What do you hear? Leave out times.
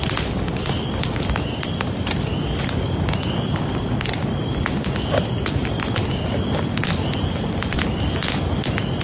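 Campfire of sticks burning, crackling with many irregular sharp pops over a low, steady rush of flames.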